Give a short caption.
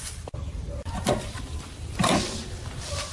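Scattered sharp metal knocks and clinks as a finned compressor cylinder is handled and slid over the piston onto the crankcase.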